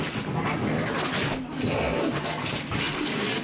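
Wrapping paper crinkling and rustling as a present is unwrapped by hand, in uneven bursts.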